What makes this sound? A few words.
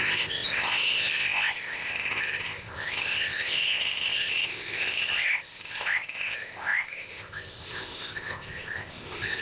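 crow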